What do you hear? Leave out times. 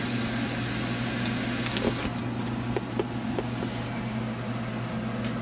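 A steady machine hum with a few light clicks and taps scattered through it.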